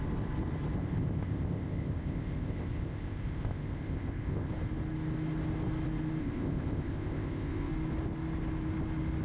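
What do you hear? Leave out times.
Boat motor running under way with wind on the microphone.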